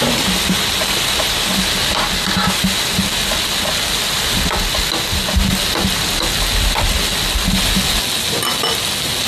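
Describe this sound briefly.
Pork, mushrooms and vegetables sizzling on a Korean barbecue grill plate.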